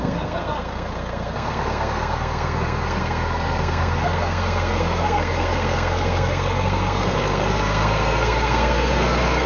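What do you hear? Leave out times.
Diesel engines of an HMT 5911 tractor and a JCB 3DX backhoe running under load, revving as they strain to free a sugarcane-laden trailer bogged in mud.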